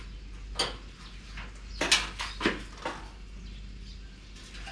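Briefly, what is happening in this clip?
Steel sheet-metal panel being bent by hand with a gripping hand tool to fold up its edge lips: scattered metallic clicks and clanks, with several louder scraping, rattling passages as the panel shifts on the bench.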